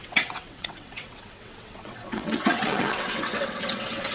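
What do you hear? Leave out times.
Soft soap batter in paper-lined loaf molds being textured by a gloved hand and a wooden craft stick.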